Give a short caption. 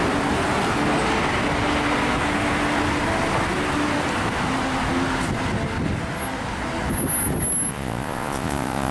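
Steady city street traffic.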